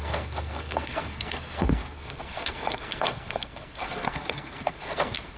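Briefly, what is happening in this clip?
Car-stereo wiring harness being handled: plastic plug connectors and wire ends click and rattle against each other in quick, irregular little taps.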